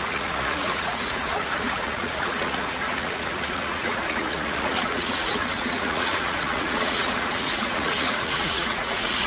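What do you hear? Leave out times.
Steady rush of flowing water.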